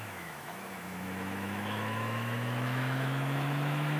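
Motorcycle engine under way: its pitch drops sharply with a gear change about half a second in, then climbs steadily as the bike accelerates in the next gear.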